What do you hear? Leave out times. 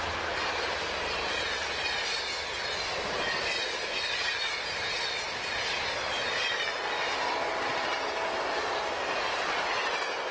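Amtrak passenger train going by at high speed.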